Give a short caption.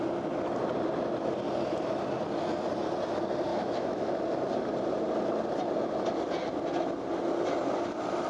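Motorcycle riding noise at a steady cruising speed: a continuous engine drone with road and wind noise.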